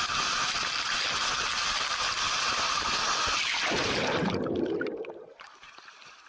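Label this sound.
waterslide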